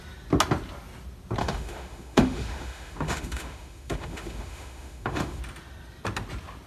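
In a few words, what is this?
footsteps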